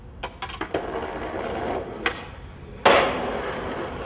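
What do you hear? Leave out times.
Skateboards rolling on concrete, with sharp clacks of boards hitting and landing tricks several times. The sound changes abruptly where short clips are cut one after another.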